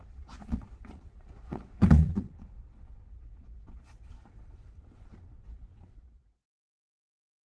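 A body landing on the grappling mat with a heavy thud about two seconds in, as the sweep takes the partner down. Lighter knocks and scuffs of hands and feet on the mat come before and after it.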